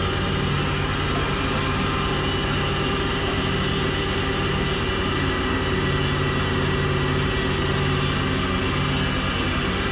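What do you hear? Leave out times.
Engine running steadily.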